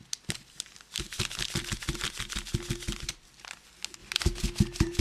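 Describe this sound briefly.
Crinkling of a pouch of instant chicory coffee substitute being handled and worked open.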